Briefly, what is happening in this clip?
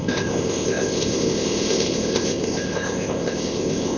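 Asparagus and whole garlic cloves sizzling as they are stir-fried in a hot pan, with a few light clicks as they are stirred.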